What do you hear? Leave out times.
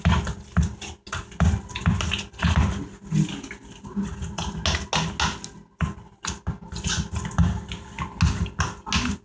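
Fork stirring thick potato salad around a plastic bowl: a busy run of irregular clicks and short scrapes as the fork hits the bowl and works through the food.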